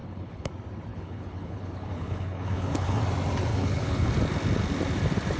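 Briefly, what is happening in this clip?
Compact Carrier air-conditioner condenser running in cooling mode: a steady low compressor hum under the rush of its fan, heard through an open window. The level swells and fades a few times.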